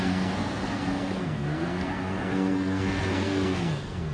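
Sea-Doo Rotax two-stroke engine driving a mini jet jon boat hard, its pitch falling and climbing again about one and a half seconds in and once more near the end as the boat turns and throttles, over rushing water spray.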